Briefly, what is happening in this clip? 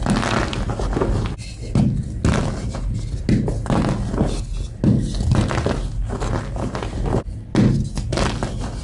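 Blocks of gym chalk crushed and crumbled by hand into loose chalk powder.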